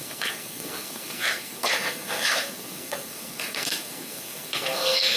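Computer keyboard keys being pressed, a series of separate clicks, some in quick pairs. Near the end a longer, fainter sound with a steady pitch follows.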